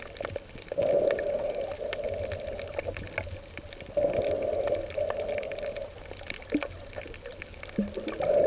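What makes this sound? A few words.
water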